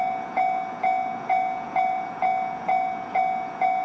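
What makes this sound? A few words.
crossing bell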